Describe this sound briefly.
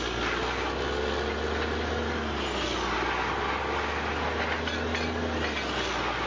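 Truck-mounted borewell drilling rig at work.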